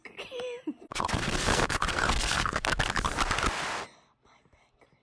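Soft whispering, then about a second in a sudden, very loud, distorted rushing crackle that overloads the phone's microphone for about three seconds and cuts off abruptly.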